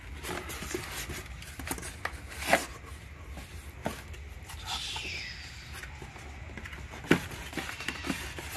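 Cardboard boxes and paper being handled: scattered rustles, scrapes and light knocks, the sharpest knock about seven seconds in.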